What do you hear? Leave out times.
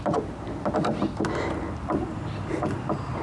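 Scattered faint clicks and light taps, irregularly spaced, from hand work on bimini mounting-bracket hardware as the screws and fittings are set in place.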